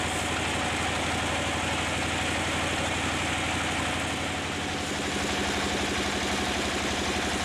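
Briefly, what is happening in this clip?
Band-saw mill running steadily, its blade cutting lengthwise through a red-wooded log: a continuous loud machine drone with the noise of the blade in the wood.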